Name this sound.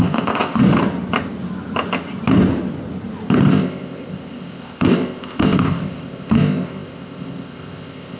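fireworks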